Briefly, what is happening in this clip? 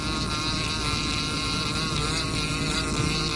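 Radio-controlled King of Shaves gas boat's small gas engine running flat out, its high pitch wavering up and down without a break, over the low drone of the chase boat's engine and wind rush on the microphone.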